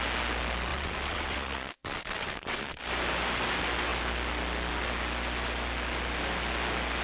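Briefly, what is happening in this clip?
Loud, steady rushing noise with a low hum underneath, carried over the aircraft's 5.8 GHz analog FPV video link, cut by about six brief sudden dropouts.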